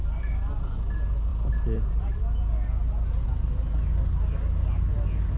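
Several people talking in the background over a steady low rumble, with a man saying "okay" about one and a half seconds in.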